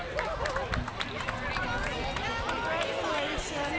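Scattered hand clapping from a few people, with several voices chatting in the background.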